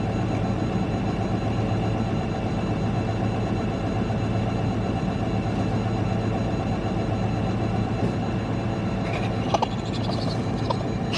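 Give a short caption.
Heavy-equipment engine running steadily.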